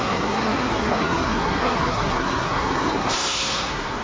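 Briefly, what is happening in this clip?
Bus station traffic: a steady low rumble of idling and passing buses and cars.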